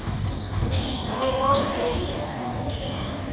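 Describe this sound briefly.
A basketball bouncing on a hardwood gym floor as players dribble up the court, with spectators talking in the background.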